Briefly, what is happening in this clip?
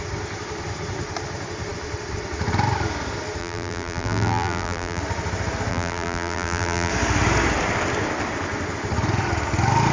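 Small motor-scooter engines running, with the engine sound swelling and fading several times.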